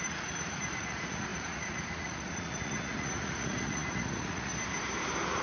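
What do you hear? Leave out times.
Freight train with EMD diesel locomotives rolling past: the engines run and steel wheels rumble on the rails in a steady, continuous noise.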